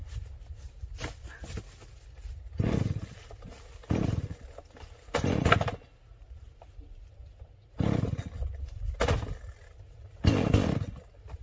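Chinese-made Dolmar-branded two-stroke chainsaw being pull-started: about eight quick rips of the recoil starter cord, roughly one every second and a half, each turning the engine over briefly without it catching.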